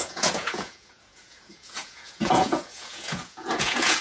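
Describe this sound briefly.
Footsteps crunching and scraping over debris on a rubble-strewn floor.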